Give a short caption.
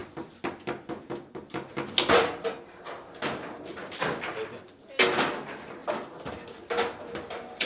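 Table football being played: quick, uneven clacks and knocks of the ball striking the rod-mounted figures and the table walls, with rods sliding and rattling.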